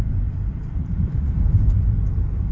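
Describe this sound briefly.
Steady low road rumble inside a moving car's cabin: tyre and engine noise with the windows closed.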